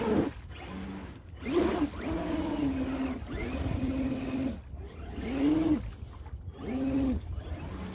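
Electric motors and geared drivetrains of RC 4x4 mud trucks whining, the pitch rising and falling again with each burst of throttle every second or two, mixed with the trucks churning through muddy water.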